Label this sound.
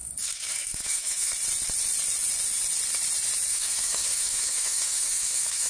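frying pan sizzle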